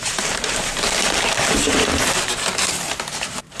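Brown kraft packing paper crumpling and rustling as hands dig a boxed puzzle out of a cardboard shipping box, a dense run of crackles.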